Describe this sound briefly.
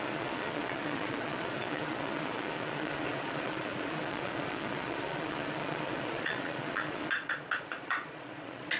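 A steady room hum and hiss.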